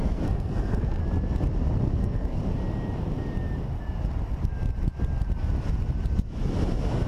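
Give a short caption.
Strong wind rushing over the microphone of a camera on a paraglider in flight.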